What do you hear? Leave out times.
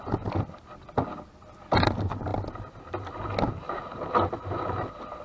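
Gill net being hauled by hand into a small boat: irregular knocks and scrapes as the wet net and its weights drag over the gunwale and hit the hull.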